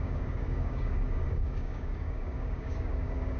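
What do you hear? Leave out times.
Interior of an Alexander Dennis Enviro400 MMC double-decker bus (E40D chassis) on the move: a steady drone of diesel engine, driveline and road noise heard from the upper deck, with a few steady whining tones over a low rumble.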